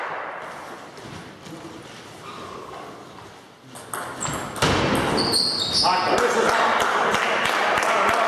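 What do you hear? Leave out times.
Table tennis ball clicking sharply off the paddles and the table in rallies, the clicks coming in quick runs. Over long stretches it is covered by loud, mixed voices and crowd noise.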